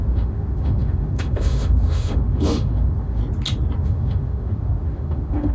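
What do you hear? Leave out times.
Close-miked eating sounds: chewing with the mouth closed and fingers squishing rice and pork gravy together on a plate, with scattered small wet clicks.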